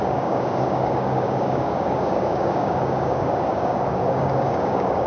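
A steady, even noise with a low droning hum beneath it, and a few faint, short high chirps from small birds.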